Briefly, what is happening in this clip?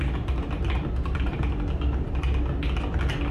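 Continuous fast typing on an NK65 mechanical keyboard with lubed and filmed Gateron Black Ink linear switches, PBT keycaps, a burger mount mod and foam inside. It gives a dense, unbroken stream of deep, thocky key strikes.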